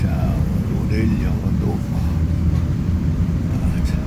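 A steady low rumble throughout, with faint, indistinct voices in the first couple of seconds.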